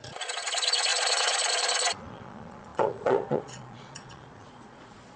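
Hacksaw cutting through a small zinc cupboard-latch bracket held in a vise: a rasping saw sound for about two seconds that stops suddenly. A few light knocks follow about a second later.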